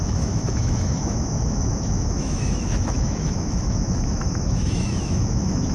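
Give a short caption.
A steady, high-pitched insect chorus.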